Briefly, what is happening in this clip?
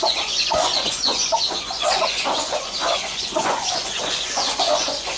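Baby chicks peeping continuously in short high chirps, with a Thai fighting-chicken hen clucking low among them as she broods them.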